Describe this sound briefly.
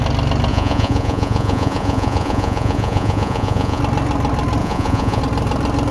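Ford 1910 compact tractor's three-cylinder diesel engine running steadily, heard close up from the driver's seat.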